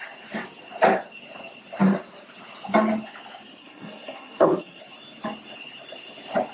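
Dishes and utensils clinking and knocking against each other in a kitchen sink as a toddler handles them: about seven irregular clinks, some briefly ringing.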